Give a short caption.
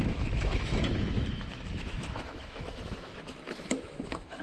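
Wind buffeting the microphone of a mountain bike's handlebar camera, mixed with the rumble of knobby tyres rolling over a dirt singletrack and the rattle of the bike.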